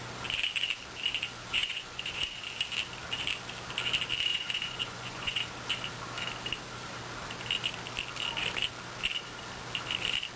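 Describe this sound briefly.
Small bell on a plush cat toy jingling in quick, irregular shakes, on and off.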